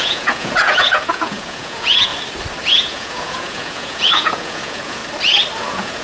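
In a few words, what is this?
animal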